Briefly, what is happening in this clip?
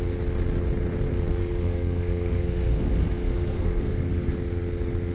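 Kawasaki Ninja 250's parallel-twin engine running steadily at high revs, near 11,000 rpm, at freeway cruising speed, with a heavy wind rumble on the microphone.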